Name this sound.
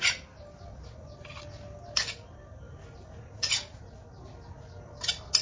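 spatula and plate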